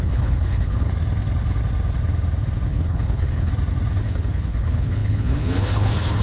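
ATV engine running at a low, steady drone as the four-wheeler works along a muddy rut, then revving up in rising sweeps over the last two seconds.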